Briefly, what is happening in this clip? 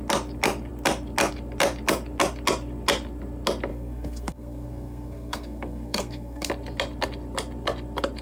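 Plastic fidget toys handled close to the microphone.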